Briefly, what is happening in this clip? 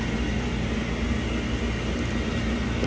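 Steady low machine hum.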